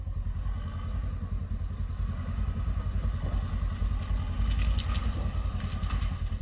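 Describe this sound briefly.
200 hp crawler bulldozer's diesel engine running steadily as the machine pushes along a brushy trail, a rapid low pulsing throughout.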